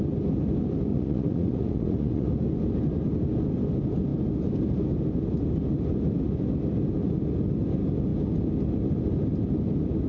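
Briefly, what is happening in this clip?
Airbus A319 cabin noise in the climb after takeoff: engine and airflow noise heard from a window seat, a steady low rumble.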